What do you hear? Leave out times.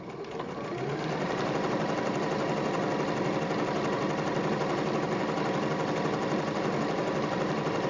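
Two household sewing machines sewing fabric in turn. First a Singer Stylist 7258 speeds up and stitches fast, sounding really loud, as if the bobbin underneath is shaking.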